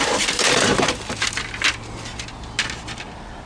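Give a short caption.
Junk being rummaged through by hand in a dumpster: cardboard boxes and loose objects rustle, scrape and clatter in irregular bursts.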